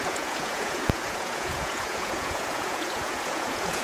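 Steady rush of a stream flowing over rocks, with a single sharp click about a second in.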